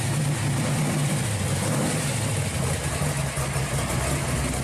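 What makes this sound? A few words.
car engine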